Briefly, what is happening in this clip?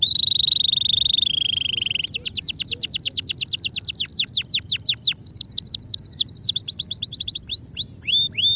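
Domestic canary singing: long fast trills and rolling, high-pitched phrases, almost without a break.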